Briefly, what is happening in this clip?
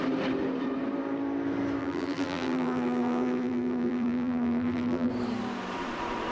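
GT3 race cars running at speed, with the BMW M4 GT3's turbocharged straight-six among them and several engine notes heard at once.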